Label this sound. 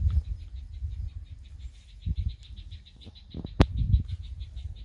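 outdoor ambience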